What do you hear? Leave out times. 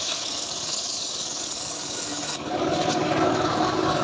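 Homemade bench circular saw ripping trembesi (rain tree) wood into planks, the large blade cutting steadily. The cut grows louder in several stretches as boards are fed through.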